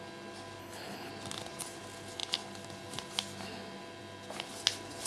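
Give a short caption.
Small plastic Kinder Surprise toy parts being handled and snapped together by gloved fingers: a few sharp plastic clicks spread through.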